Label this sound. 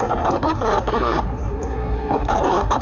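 chicken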